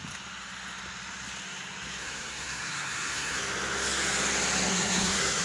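A car approaching on a wet street: engine hum and tyre hiss grow steadily louder and are loudest near the end.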